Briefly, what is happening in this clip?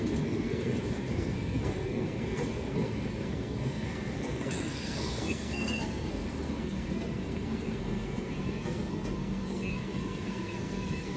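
Tejas Rajdhani Express LHB passenger coaches passing close by: a steady rumble of steel wheels on rail, with clickety-clack over the rail joints.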